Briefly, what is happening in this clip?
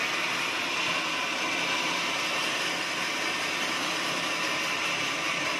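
Band sawmill running, its blade sawing through a teak log: a steady mechanical hum and whine.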